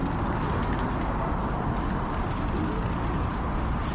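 City street ambience: the steady wash of passing traffic, with a low rumble growing louder near the end.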